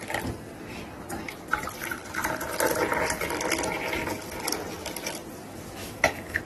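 Hot tea poured from a saucepan into two ceramic cups, a faint trickle filling first one cup and then the other, the second pour the louder. A single short knock near the end.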